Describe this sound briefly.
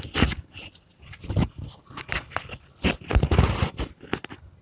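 A metal spoon scraping and knocking against an aluminium handi as chicken and potatoes are spread into a biryani layer.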